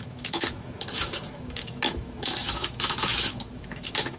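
Plastic spoon clicking and scraping on a paper plate as goldfish crackers are scooped up and dropped into a plastic cup: a handful of separate light clicks, with a short scrape in the middle.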